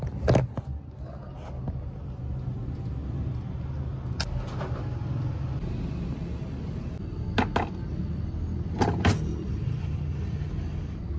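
Steady low background rumble, like room or distant traffic noise, with a few sharp clicks and knocks scattered through it, two of them close together near the end.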